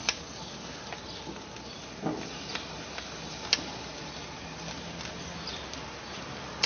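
Butter sauce sizzling on a hot barbecue grill as it is brushed onto corn on the cob: a steady hiss with a few sharp crackles.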